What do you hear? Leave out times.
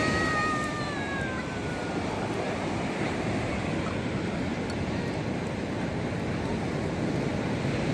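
Sea surf washing steadily on the shore.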